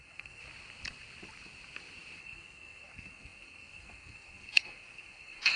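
Kayak drifting on calm water: steady background hiss with a few light knocks, a sharp click almost five seconds in and a louder knock just before the end.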